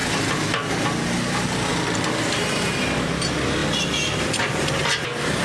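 A steady hiss with a low hum underneath, and a few light clicks of metal being handled.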